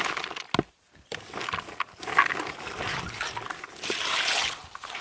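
Pemuche (colorín) flowers being washed in a plastic basin: water pouring over them while a hand swishes and sloshes them about, splashing more strongly near the end. Right at the start the flowers slide out of a plastic colander into the basin, and there is a brief break about a second in.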